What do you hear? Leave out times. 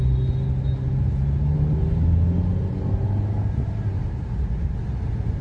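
Inside the cabin of a moving Maruti Suzuki Ignis: the 1.2-litre four-cylinder petrol engine and road noise as a steady low rumble.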